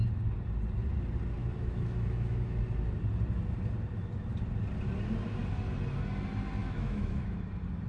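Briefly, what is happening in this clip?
A vehicle engine runs steadily under a backup alarm.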